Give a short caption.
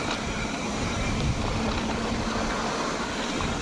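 Cannondale Moterra electric mountain bike ridden over a dirt singletrack, heard from the bike-mounted camera: steady tyre and ground rumble with rattling from the bike and wind on the microphone, under a steady hum from the electric mid-drive motor.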